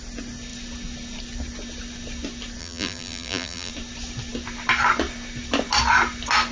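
Metal spoon clinking and scraping against a ceramic bowl while scooping up cereal. Mostly quiet at first, then a quick run of sharp clinks in the last three seconds.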